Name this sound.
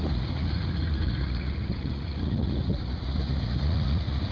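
car engine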